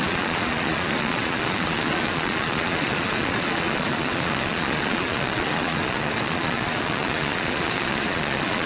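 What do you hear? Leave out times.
Steady rushing of river water, an even hiss with no separate splashes or calls.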